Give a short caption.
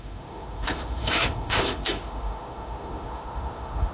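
A quick run of four sharp mechanical clicks, the air rifle's action being cycled to load a pellet.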